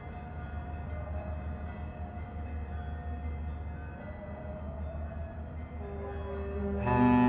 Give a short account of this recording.
Ship Horn Tuning. For the Epiphany, boat make sounds their horn at the same time in the port of Athens, Greece. Recorded by a AB stereo setup B&K 4006 in Cinela Leonard windscreen, Sound Devices 633 recorder, Recorded on 6th of january 2017 in Pyraeus Port